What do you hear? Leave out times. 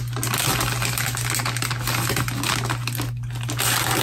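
Cheetos Pretzels snack bag crinkling as a hand rummages inside it for pretzels.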